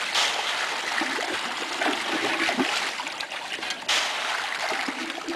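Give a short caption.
Water churning and splashing as rainbow trout thrash at the surface while feeding, with a few sharper splashes standing out now and then.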